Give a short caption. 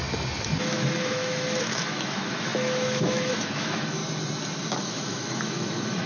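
A taped blade scraping shattered back glass and adhesive off an iPhone 12 Pro's frame, with scattered sharp clicks and crackles over a steady hiss.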